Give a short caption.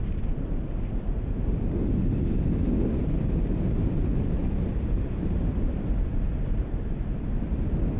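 Wind rushing over the camera microphone during a paraglider flight, a steady low rumble.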